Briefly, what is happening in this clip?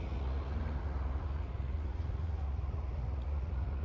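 Outdoor road-traffic ambience: a steady low rumble of passing cars.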